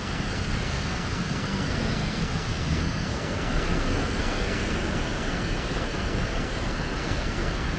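Steady noise of busy city road traffic: cars, taxis and motorcycles running on a multi-lane road.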